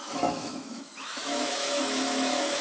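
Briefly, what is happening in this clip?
Electric DeWalt drill spinning an abrasive disc against the painted steel edge of an air cleaner housing, cleaning it up for welding.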